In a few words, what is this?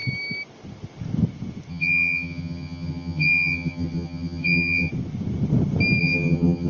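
bird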